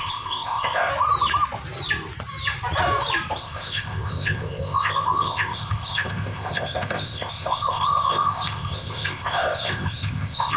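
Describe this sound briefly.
Birds calling: a rapid series of high chirps that fall in pitch.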